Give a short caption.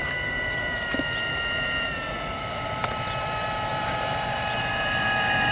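Electric motor and propeller of a large RC T-28 Trojan model plane whining on landing approach: a few steady high tones that step down in pitch as the throttle is eased back, growing louder as the plane comes in low.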